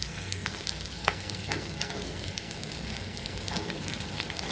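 Chopped onion and capsicum sizzling in hot oil in a kadai, a steady frying hiss, with scattered clicks and scrapes of a steel spoon stirring in the pan.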